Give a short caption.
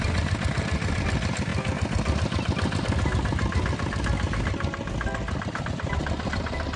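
Single-cylinder diesel engine of a two-wheel hand tractor running steadily with a rapid, even firing beat as the tractor drives along on its iron cage wheels.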